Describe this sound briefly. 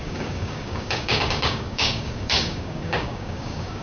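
Chalk tapping and scratching on a chalkboard as lines and letters are drawn.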